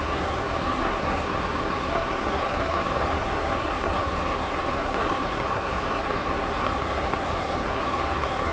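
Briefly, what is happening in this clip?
Steady drone of a light aircraft's engine and propeller in flight, heard inside the RV-9A's cockpit, with a constant hum and no change in pitch.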